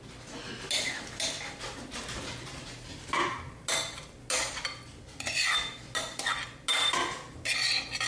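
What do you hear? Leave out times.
A metal spoon scraping and clinking against a glass mixing bowl as a soft cheese filling is scooped out, in irregular clinks with a bright ring.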